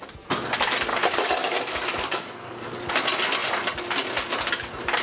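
A person slurping and eating ramen noodles from a bowl, a wet crackling slurp in two long stretches of about two seconds each.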